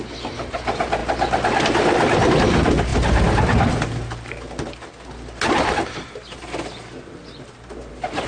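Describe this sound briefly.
Young racing pigeons cooing over and over, several birds at once, in swells that rise and fall. A few brief sharp knocks or flaps break in.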